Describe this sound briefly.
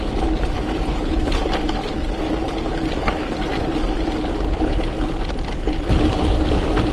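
Gravel bike rolling over sand and gravel: wind buffets the handlebar-mounted camera's microphone, over the tyres' rolling noise, scattered small rattles and clicks, and a faint steady hum.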